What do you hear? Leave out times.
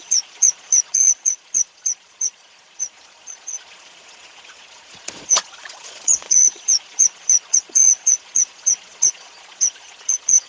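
Common kingfisher calling.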